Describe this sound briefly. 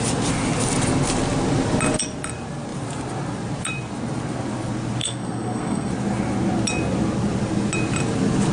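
Light clicks and clinks on a ceramic plate, about a dozen at irregular intervals, as small pieces of dried fruit are set down one by one among the decorations.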